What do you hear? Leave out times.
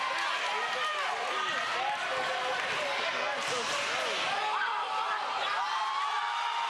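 Live game sound of a youth basketball game on a hardwood gym court: a basketball dribbling, sneakers squeaking, and players and spectators calling out.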